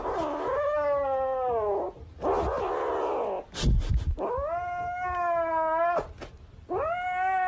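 Grey kitten calling in three long drawn-out cries, each dropping in pitch at the end, while it clutches a plush toy against a reaching hand. A hiss-like rush of noise comes between the first two cries, and a sharp knock sounds about three and a half seconds in.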